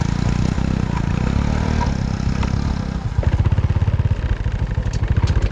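Small motorcycle engine running at low speed, its low, even beat growing louder and more pronounced a little after halfway. A few light clicks and rattles near the end.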